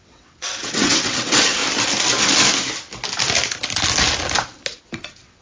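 Dense crackling and rustling right at the phone's microphone, starting suddenly about half a second in and lasting about four seconds, then a few scattered clicks: hands handling food on a plate right beside the phone while eating rice with the fingers.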